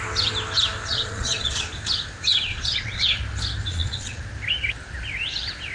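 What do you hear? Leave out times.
Songbirds chirping: many short, quick calls repeating throughout, over a faint low rumble.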